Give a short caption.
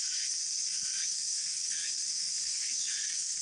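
Summer insect chorus.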